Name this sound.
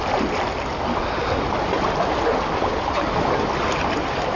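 waves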